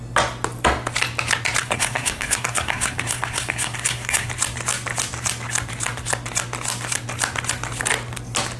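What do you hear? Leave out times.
A tarot deck being shuffled by hand.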